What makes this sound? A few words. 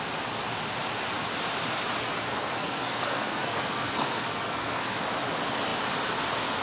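storm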